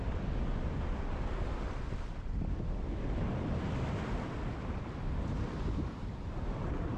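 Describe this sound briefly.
Ocean surf washing up over the sand at the shoreline, with strong wind buffeting the microphone.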